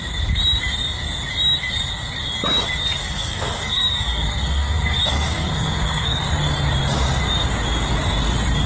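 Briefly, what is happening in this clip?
Night chorus of crickets chirping steadily at a high pitch, over a low rumble.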